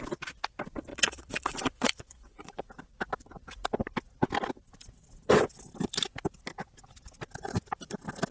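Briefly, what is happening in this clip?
Irregular clicks, taps and scrapes of parts being handled as an Anet A6 3D printer's frame is taken apart with a screwdriver.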